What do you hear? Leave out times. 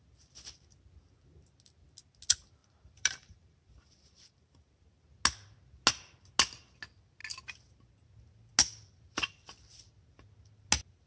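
Hatchet splitting kiln-dried pallet board into kindling: a long run of sharp, irregular wooden knocks and cracks, now and then two close together.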